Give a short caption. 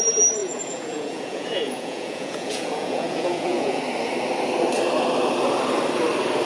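Outdoor background of people's voices chattering at a distance.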